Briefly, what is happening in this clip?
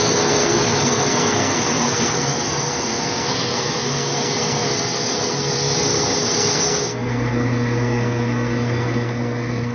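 General wood lathe running, with a hand-held pad rubbing against the spinning turned wooden vase during finishing.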